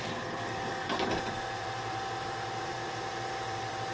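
Hardinge DSMA automatic turret lathe running with a steady hum at its threading step, a J&L die head threading a 1018 steel bolt. There is a brief knock about a second in.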